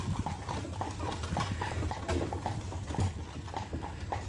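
Carriage horse's hooves clip-clopping in a steady rhythm on a paved street as it pulls an open carriage.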